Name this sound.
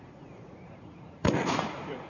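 hand grenade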